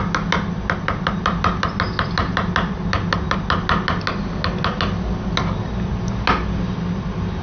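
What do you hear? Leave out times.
Metal spoon stirring a thick mayonnaise dressing in a small glass bowl, clinking against the glass.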